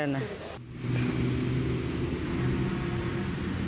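A woman's speech breaks off, then outdoor traffic is heard: the steady low rumble of a motor vehicle engine running close by, with a faint thin high whine over it.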